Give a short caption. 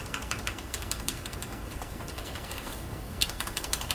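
Custom Monokei x TGR Tomo mechanical keyboard with lubed Cherry MX Black Clear Top linear switches on an aluminium plate, being typed on steadily in runs of keystrokes with short pauses.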